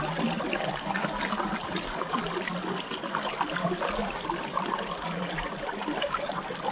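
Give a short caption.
Shallow river water trickling over rocks.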